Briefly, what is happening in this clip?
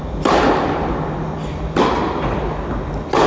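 Tennis rally.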